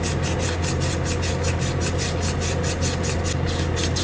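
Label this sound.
sandpaper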